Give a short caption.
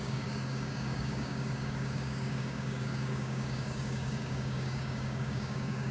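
Steady low mechanical hum over a background hiss.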